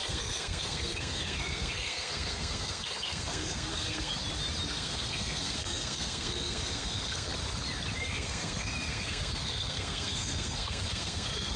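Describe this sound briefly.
Many small birds chirping and calling, short high chirps and brief rising and falling whistles one after another, over a steady low rumble.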